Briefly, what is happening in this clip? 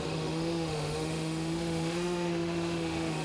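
Pulling tractor's engine running hard under load as it drags a weight-transfer sled down the dirt track. Its pitch holds fairly steady with slight wavers, and a high steady whine sits above it.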